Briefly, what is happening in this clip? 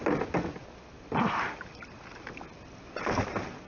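Water splashing and sloshing at the side of an inflatable boat as a hooked pike is brought in and lifted in a landing net.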